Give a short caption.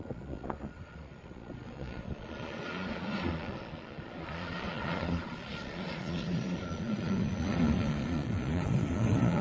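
Airliner passing low overhead on its landing approach.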